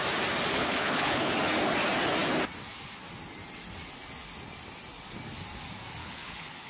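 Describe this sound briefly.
Jet engines on an aircraft carrier flight deck.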